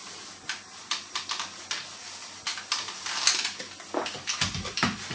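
A household clothes iron pushed and pressed over a paper towel on a cardboard backing card, with irregular clicks and rustles as the card and its plastic blister are handled, and a few dull knocks near the end.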